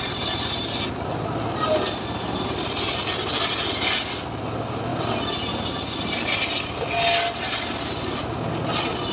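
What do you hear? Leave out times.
Homemade circular saw bench ripping freshly felled leucaena (lamtoro) wood into planks. The blade cuts steadily.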